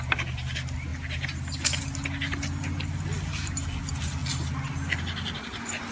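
Jingling tags and rustling grass as a small dog in a harness rolls on its back, over a steady low hum that stops about five and a half seconds in.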